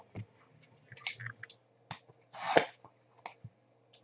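Hands handling and opening a small cardboard trading-card box: scattered light clicks and taps, with a short scraping rasp a little before three seconds in.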